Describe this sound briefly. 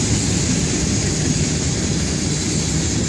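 Freight train cars rolling past on the track: a steady, unbroken rumble with a hiss over it.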